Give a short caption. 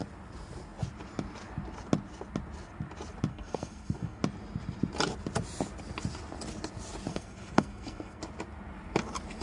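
Irregular small plastic clicks, taps and scrapes as a screwdriver pries the dashboard speaker grille of a Mercedes W124 loose and the grille is lifted out.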